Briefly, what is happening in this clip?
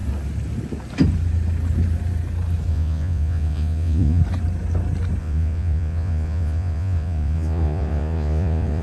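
A boat's motor running steadily with a low, even hum as it moves along the water.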